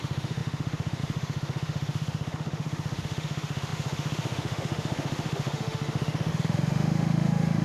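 A two-wheeler's small engine running steadily while riding through floodwater, with a steady hiss of water from the tyres. The engine gets louder near the end.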